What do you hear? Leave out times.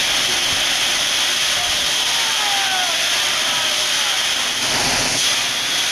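Crushed gravel pouring out of a raised tri-axle dump truck box in a steady hiss, with the truck's diesel engine running.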